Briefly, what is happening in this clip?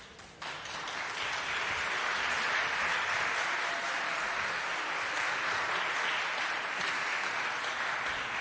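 Audience applauding in a concert hall.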